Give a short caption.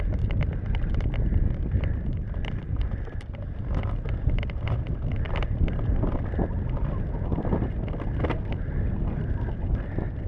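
Wind buffeting the microphone of a camera riding on a cyclo-cross bike, over the noise of tyres on grass and dirt, with frequent rattles and knocks from the bike over bumps.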